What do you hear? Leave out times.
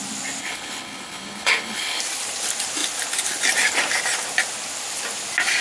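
Kitchen knife cutting raw pork on a wooden cutting board.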